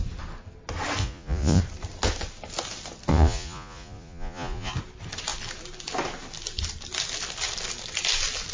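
A trading-card box is handled on a tabletop with a few sharp knocks. Then a foil card-pack wrapper is torn open and crinkled, the crinkling growing denser and louder near the end.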